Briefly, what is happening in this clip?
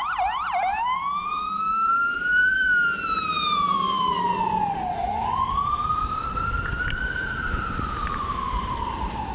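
Wind buffeting the microphone and a low rumble while riding an electric kick scooter.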